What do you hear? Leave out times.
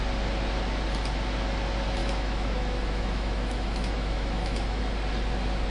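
Occasional computer mouse clicks over a steady low hiss and hum.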